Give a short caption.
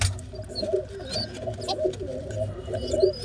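Pigeon squab squeaking in short, high, repeated peeps while being fed beak-to-beak by the adult pigeon, with soft low thumps underneath.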